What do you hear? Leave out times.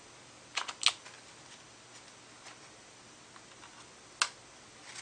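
Irregular sharp plastic clicks and clatters from handling a Sony WM-EX66 Walkman cassette player, its casing and parts being opened, moved and snapped.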